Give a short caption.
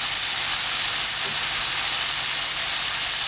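A New York strip steak and a tomato-jalapeño sauce sizzling steadily in a hot frying pan.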